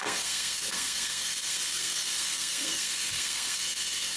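Steady background hiss, with one short, sharp sound about a quarter of a second in and two fainter brief sounds later.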